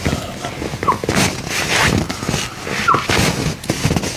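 Soft handling and rustling noises as the foot and leg are gently pulled, with two short squeaks about a second in and about three seconds in.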